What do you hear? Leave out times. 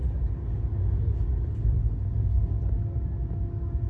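Rumble and clatter of an Indian Railways Shatabdi Express coach running at speed, heard from inside the coach.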